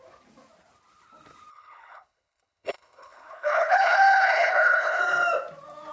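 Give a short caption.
A flock of chickens clucking and calling in short bursts with pauses between them.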